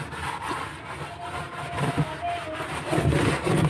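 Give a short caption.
Dishwashing scouring pad scrubbing the wet inside wall of a plastic bucket, repeated back-and-forth strokes rubbing sticky residue off the plastic.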